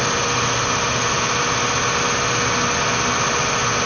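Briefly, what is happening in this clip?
Steady electrical hum with hiss, unchanging throughout, and no other sound: the background noise of a silent home-movie film transfer.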